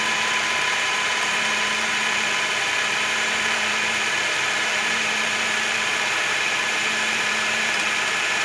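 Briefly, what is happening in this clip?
TOS FN20 milling machine under CNC control.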